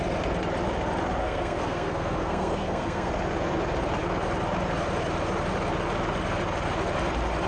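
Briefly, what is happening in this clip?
7¼ inch gauge miniature railway train running along the track: the steady rumble of its cars' wheels on the rails, heard from aboard.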